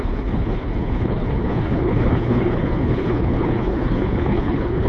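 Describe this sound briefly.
Kawasaki motorcycle engine running at a steady cruising speed, mixed with wind rushing over a helmet-mounted microphone.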